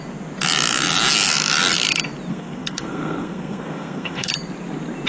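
Fishing reel ratcheting in short runs: one run of about a second and a half, then two brief runs near the end, with a few light clicks between.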